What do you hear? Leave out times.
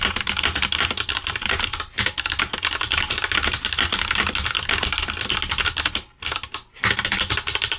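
Continuous fast typing on a Ducky Year of the Rat mechanical keyboard fitted with stock Cherry MX Black linear switches: a dense run of key clacks.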